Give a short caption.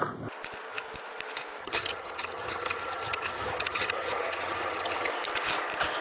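Digging a plug in grassy turf: a blade cutting through grass roots and soil with irregular crunching, snapping and scraping clicks.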